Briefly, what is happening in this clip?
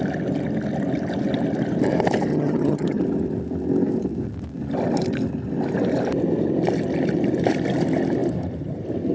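Ocean surf and splashing water as waves break and churn.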